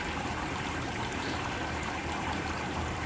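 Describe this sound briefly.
Steady trickle of water circulating in a backyard aquaponics fish tank.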